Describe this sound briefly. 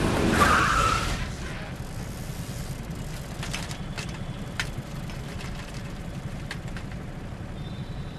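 An SUV driving up and braking hard.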